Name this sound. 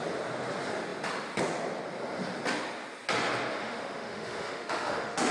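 skateboard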